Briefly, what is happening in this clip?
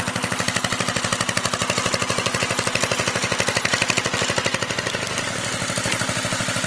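1972 Sears Suburban SS15 garden tractor engine running steadily while the tractor tows a 920 lb water-filled steel lawn roller.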